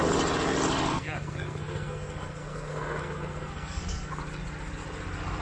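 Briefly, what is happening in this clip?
Radio-controlled model helicopter in flight: a steady motor and rotor drone.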